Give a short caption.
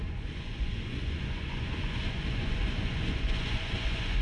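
Skis running fast downhill on snow: a steady hiss of the skis sliding over the snow, with wind rumbling on the microphone.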